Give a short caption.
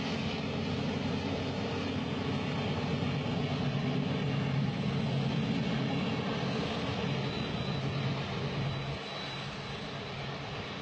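Long double-stack freight train hauled by several diesel locomotives, a steady loud rumble of engines and rolling wagons that swells and eases.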